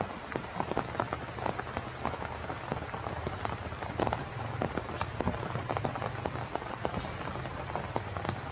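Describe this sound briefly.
Heavy rain falling steadily, a dense spatter of individual drops ticking over a continuous hiss.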